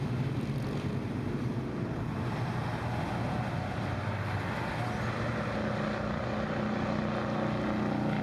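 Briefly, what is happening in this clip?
Interstate highway traffic passing below: motorcycles, cars and trucks, with a steady rush of tyre noise and engine notes that shift in pitch as vehicles come and go.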